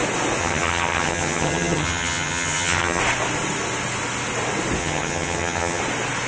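Pet grooming dryer blowing a steady rush of air onto a wet cat's fur, swelling briefly a few times as the nozzle moves.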